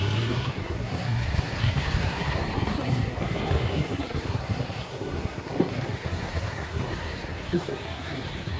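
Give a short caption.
Engine of a tracked rice-sack carrier running steadily.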